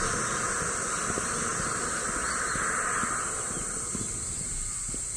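Insects buzzing in a summer chorus: a loud, even buzz that fades away over the last couple of seconds, over a steady high-pitched insect hum.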